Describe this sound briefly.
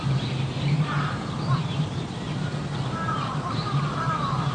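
Birds calling in the trees.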